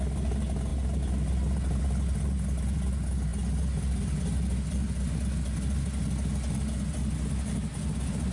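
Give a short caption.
1970 Chevrolet Chevelle SS pro street's V8 engine idling steadily through its exhaust.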